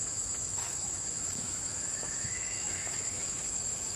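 Steady, high-pitched drone of insects in the forest, with faint outdoor background.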